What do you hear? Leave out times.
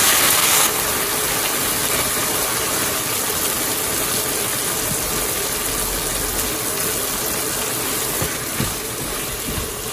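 Cauliflower and soy mince sizzling and bubbling in sauce in a non-stick frying pan as a spatula stirs them.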